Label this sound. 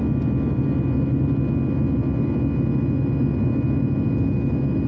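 jet engine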